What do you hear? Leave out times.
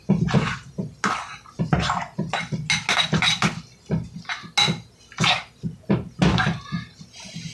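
Metal spoon stirring thick biscuit dough in a ceramic bowl: repeated scrapes and knocks of the spoon against the bowl in quick, uneven strokes.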